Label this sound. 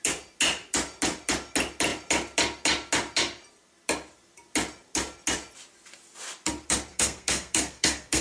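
hammer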